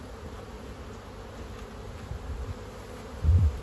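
Honeybees buzzing steadily around an open hive, a constant hum with a faint held tone. A brief low thump about three and a half seconds in.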